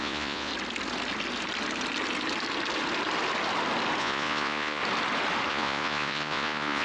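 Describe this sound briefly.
Water from the spouts of a stone fountain splashing steadily into its basin.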